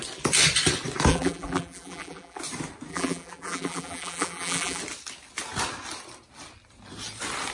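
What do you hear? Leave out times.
Packaging being handled and opened.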